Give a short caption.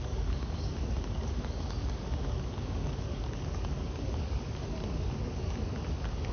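Steady rain falling, with faint scattered drop ticks over a low rumble.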